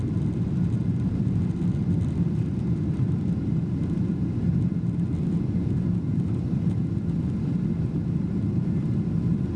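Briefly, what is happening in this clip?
Cabin noise of a Boeing 777-200 on its takeoff run, heard from inside the cabin: a steady, loud low rumble of the twin jet engines at takeoff power, with faint whining tones above it.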